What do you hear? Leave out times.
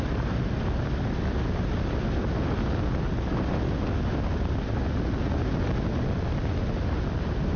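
Steady cabin noise of a Cessna 172SP: the engine and propeller drone mixed with a rush of wind, unchanging throughout.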